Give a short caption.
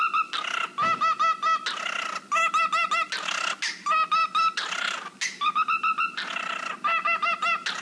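Cockatiel making a dubstep-like vocal imitation.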